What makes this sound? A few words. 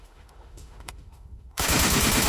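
rifle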